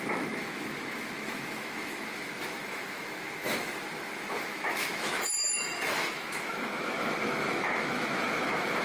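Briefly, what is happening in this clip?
Restored PCC streetcar running along its rails, heard from inside the car.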